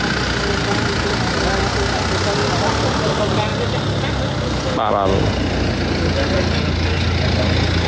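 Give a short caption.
Street ambience: motor vehicles running and passing, with a steady low engine hum and people talking in the background.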